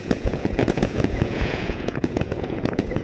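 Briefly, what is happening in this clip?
Aerial fireworks going off without a break: a dense run of pops and crackles.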